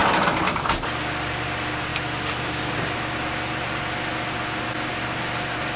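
A sliding glass door rolling open for about a second, then an electric fan running with a steady hum.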